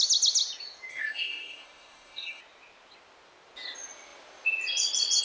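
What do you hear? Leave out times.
Several woodland songbirds singing phrase after phrase, some phrases fast trills, over a faint steady hiss of a shallow stream and breeze in the trees.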